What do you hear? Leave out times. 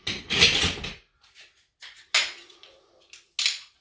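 Folding legs of a lightweight camping cot being handled.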